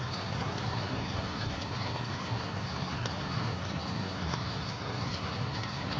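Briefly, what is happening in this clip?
Steady rain falling.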